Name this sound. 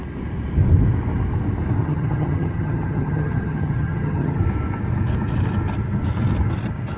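car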